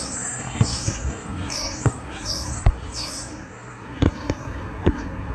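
A small songbird chirping outdoors in short, high notes that dip and rise, repeated several times through the first half. A handful of sharp, separate clicks or knocks cut through it, about a second apart and louder than the birdsong.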